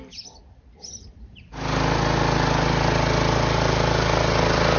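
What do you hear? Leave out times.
Birds chirping faintly.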